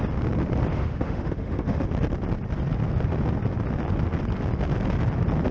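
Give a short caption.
Loud wind rush buffeting a helmet microphone in flight, over the steady drone of a flexwing microlight trike's Suzuki G13BB 1.3-litre engine.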